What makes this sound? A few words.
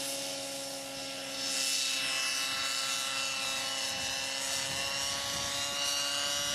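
RC helicopter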